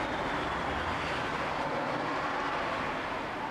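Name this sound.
car traffic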